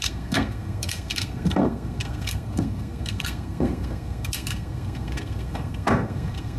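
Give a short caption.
Irregular clicks and clacks of LEGO robot parts and attachments being handled, fitted and set down on the table, over a steady low hum.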